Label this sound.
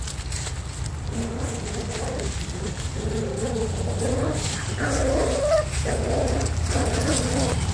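puppy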